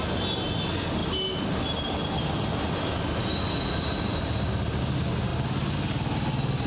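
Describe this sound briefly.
Three-piston high-pressure washer pump, belt-driven by its electric motor, running steadily with the water jet spraying hard. Vehicle horns toot a few times over it.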